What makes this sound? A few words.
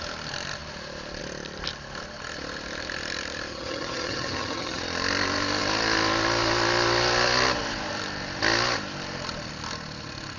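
dirt bike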